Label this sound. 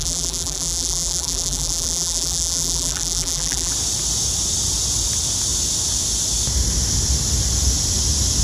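ambient hiss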